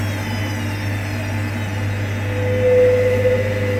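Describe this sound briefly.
Hoover Dynamic Next washing machine running as its cotton cycle moves from the cool-down into the intermediate spins: a steady low hum under a high motor whine that slowly falls in pitch.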